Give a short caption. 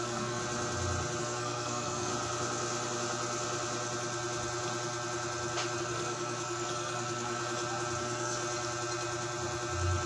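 Steady machine hum with several fixed tones.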